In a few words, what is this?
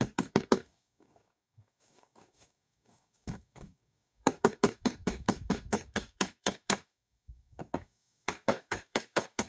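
hammer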